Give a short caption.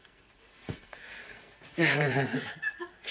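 Two people laughing and chuckling in several short bursts.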